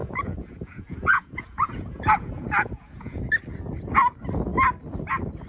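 American Pit Bull Terrier barking repeatedly in short, sharp, high barks, about two a second.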